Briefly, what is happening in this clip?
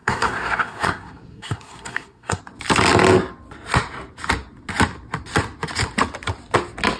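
Plastic Stabilo Boss Original highlighters clacking against one another and being set into their clear plastic wallet case, with the plastic case rustling.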